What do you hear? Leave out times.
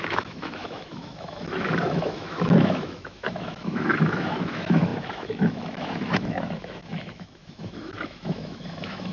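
Lions growling and snarling while feeding on a carcass, in uneven bursts, with the cubs squabbling over scraps.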